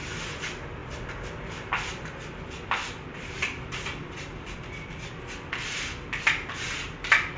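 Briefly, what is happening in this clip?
A putty knife scraping and spreading putty on a flat board in repeated strokes.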